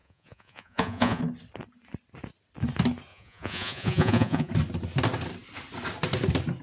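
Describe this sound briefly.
Handling noise of a handheld phone rubbing and bumping against hair and skin.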